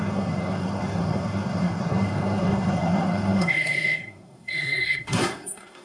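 Hinari microwave oven running with a steady hum, which stops as the countdown ends, followed by two beeps signalling the end of the cooking cycle. The door latch then clicks open.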